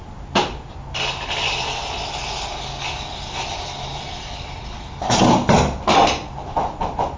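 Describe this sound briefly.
Four evenly spaced sharp knocks.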